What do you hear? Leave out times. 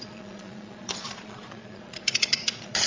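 Quick bursts of small mechanical clicks and ratchet-like ticking over a steady low electrical hum.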